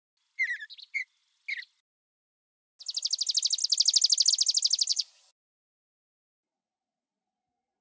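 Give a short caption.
Wild birds calling.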